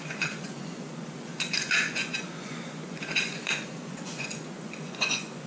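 A metal fork clinks against a plate as a piece of baked fish is cut off. The clinks come in several short clusters of sharp, ringing ticks.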